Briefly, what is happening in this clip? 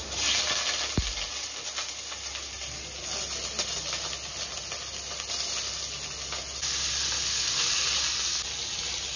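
Fatty pork pieces sizzling in a hot non-stick pot, frying with little or no added oil so the fat renders out. Small scattered clicks come from pieces dropped in and a ladle stirring them.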